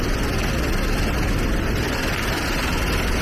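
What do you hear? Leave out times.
Steady engine rumble from idling fire engines and passing traffic, with the hiss of tyres on a wet road.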